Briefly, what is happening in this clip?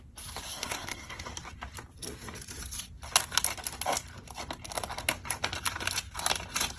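Clear plastic accessory bags crinkling and rustling as they are handled, in quick irregular crackles.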